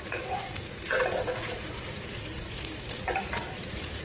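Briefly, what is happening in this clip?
Wooden spatula stirring elbow macaroni and onions frying in a nonstick pan: a steady sizzle under irregular scrapes and knocks of the spatula against the pan, with one sharper knock late on.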